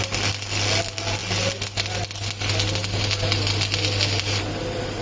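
Stick welding on steel chain links: the electrode arc crackles and sizzles steadily over a steady low hum.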